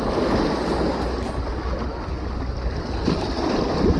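Seawater sloshing and splashing against shoreline rocks, with wind rumbling on the microphone.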